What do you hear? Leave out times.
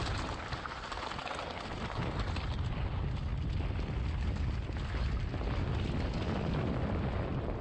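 Wind buffeting a helmet-mounted camera's microphone as a mountain bike descends a dirt and gravel trail at speed, with tyre rumble and the bike rattling over stones.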